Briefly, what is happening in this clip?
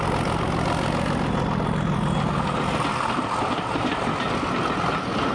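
Class 31 diesel locomotive's English Electric V12 engine running under power as it approaches and passes, its exhaust smoking.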